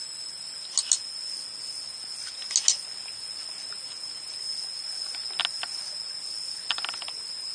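Two loud, sharp double clicks of a computer mouse, about two seconds apart, followed by a few fainter clicks later on. A thin, steady high-pitched whine lies under them.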